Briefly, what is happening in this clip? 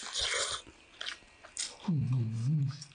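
Close-up eating sounds of stir-fried instant noodles with chicken: wet chewing and crunching clicks, with a couple of longer noisy slurps.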